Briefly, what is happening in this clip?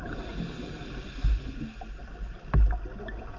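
Scuba diver's regulator breathing heard underwater.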